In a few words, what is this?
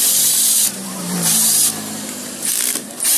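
cordless drill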